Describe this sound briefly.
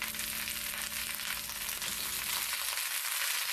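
Komatsuna (Japanese mustard spinach) stems and leaves sizzling as they stir-fry in a frying pan. A handful of leaves is added and tossed with chopsticks.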